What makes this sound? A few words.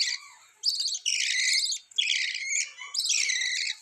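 bird chick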